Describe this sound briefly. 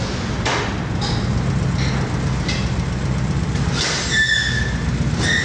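Volkswagen Kombi van's engine running steadily at low revs as the van backs down off a workshop ramp.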